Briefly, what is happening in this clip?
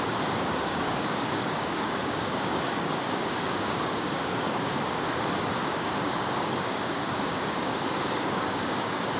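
Steady rush of a fast river running through rocky whitewater rapids.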